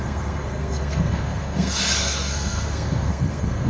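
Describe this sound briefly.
Heavy diesel engines of a Tata Hitachi 470 hydraulic excavator and a Volvo dump truck running steadily with a low rumble as rock is loaded.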